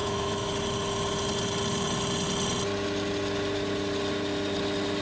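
A 375-watt benchtop pillar drill running, its bit cutting into aluminium plate, with a steady motor hum. The hum's pitch shifts abruptly about two and a half seconds in.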